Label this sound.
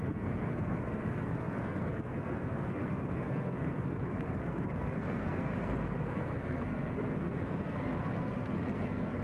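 mechanical drone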